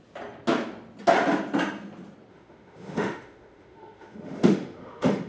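Several irregular bumps and bangs, the loudest about a second and a quarter in, with a few more near the middle and end.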